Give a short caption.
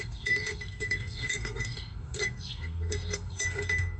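Willow twigs being snipped with scissors over a glass mason jar.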